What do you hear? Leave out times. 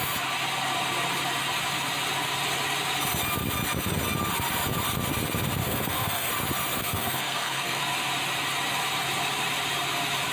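Sawmill saw running and ripping red meranti boards as they are fed along the roller table.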